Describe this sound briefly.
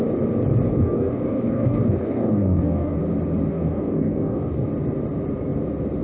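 Ferrari 458 Italia's V8 engine accelerating, its note rising steadily.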